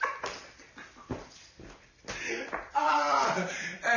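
A few short knocks and rustles, then from about halfway a man's loud, high, drawn-out wordless cries, excited vocal outbursts of the kind that laughter makes.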